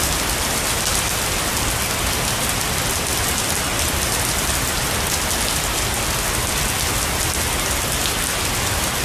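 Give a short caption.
Waterfall: a steady rush of falling, splashing water with fine spattering.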